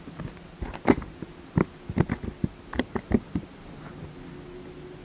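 A crappie flopping on the carpeted deck of a bass boat: a run of irregular slaps and thumps that stops about three and a half seconds in, after which a low steady hum is left.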